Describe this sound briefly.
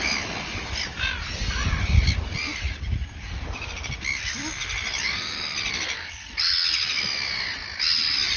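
A flock of red-billed gulls squabbling, with many harsh, overlapping calls repeated throughout.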